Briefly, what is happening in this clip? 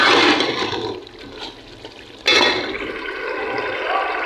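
Mutton curry frying in an aluminium pot as a steel ladle stirs it: bursts of sizzling and scraping as the meat is turned, over a low steady sizzle.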